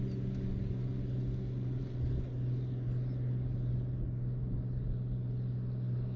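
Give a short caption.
Tractor engine pulling a fertilizer spreader, running at a steady pitch and fading as it drives away across the field.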